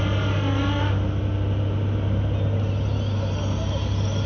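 CAT M314 wheeled excavator's diesel engine running steadily, with its hydraulics whining under load for about the first second as the bucket is worked. After that the engine runs on alone.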